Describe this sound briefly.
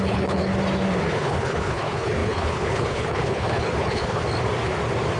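A steady machine hum over a continuous rushing background noise.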